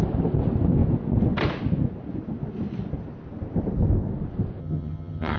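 Uneven low rumble of wind buffeting the microphone, with two sharp wooden knocks, about one and a half seconds in and near the end, as wooden pallets are handled and set down on a stack.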